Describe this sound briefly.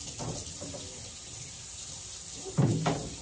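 Water running from a faucet into a utility sink and splashing, with heavy knocks from a hard-sided cooler being tipped and handled.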